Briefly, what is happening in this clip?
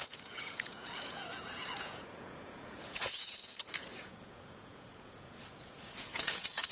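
Small metal bell jingling in three bright, rattling bursts.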